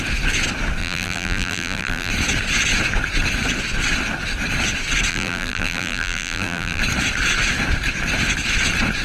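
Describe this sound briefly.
Steady rumble and hiss of wind and movement on a moving camera's microphone, with a few faint clicks.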